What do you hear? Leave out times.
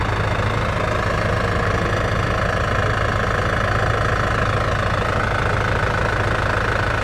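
Engine of the machine working the tree transplanter, running steadily.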